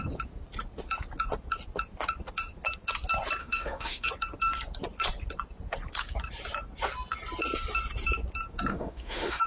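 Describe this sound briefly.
Wooden chopsticks clicking and scraping against a porcelain rice bowl as rice is shovelled into the mouth, with wet chewing and lip-smacking. Many sharp irregular clicks, and a faint high ringing tone comes and goes.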